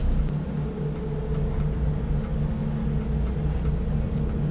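Steady low mechanical hum with a few held low tones and faint scattered clicks.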